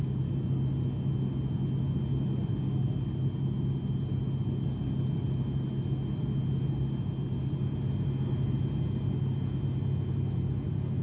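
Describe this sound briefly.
Cabin drone of an ATR 72's twin turboprop engines and propellers on approach.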